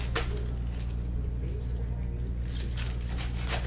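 Foil trading-card pack wrapper torn open and crinkled by hand: a quick crinkle about a third of a second in, then a run of crinkles toward the end, over a steady low hum.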